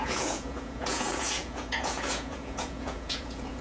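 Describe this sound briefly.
A person eating with mouth sounds close to the microphone: chewing and small wet clicks.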